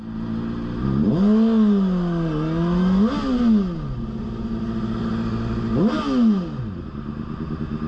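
Sport bike engine heard from the rider's helmet camera, with steady wind noise: the throttle opens about a second in, then a quick rev up and back down a little after three seconds, a steadier stretch, and another sharp rev blip up and down about six seconds in.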